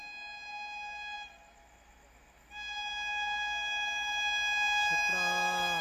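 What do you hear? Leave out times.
Indian express train running through a station at about 129 km/h. The locomotive horn gives two chord blasts.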